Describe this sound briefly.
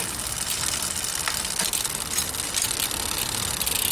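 Bicycle drivetrain on a work stand.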